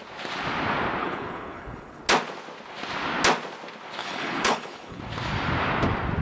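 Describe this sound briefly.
AR-15 rifle with a 16-inch Dynamic Defense Development Romeo barrel and rifle-length gas system, firing single .223/5.56 shots at steel plates.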